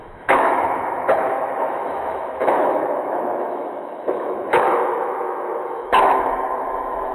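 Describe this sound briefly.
Wooden practice weapons clacking together in quick, irregular strikes during partner sparring.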